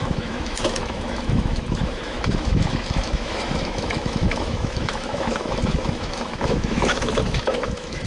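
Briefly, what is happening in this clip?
Mountain bike being ridden over dirt singletrack, with tyres rumbling over the ground and the bike rattling and knocking over bumps.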